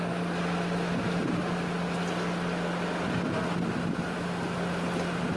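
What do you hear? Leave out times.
Water sloshing and splashing as a tightly packed group of nurse sharks jostles in the shallows.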